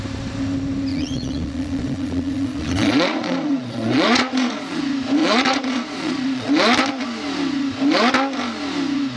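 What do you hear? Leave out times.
Audi R8's 5.2-litre V10 with a Fi valvetronic cat-back exhaust and catless downpipes, valves closed, free-revving at a standstill. It idles steadily.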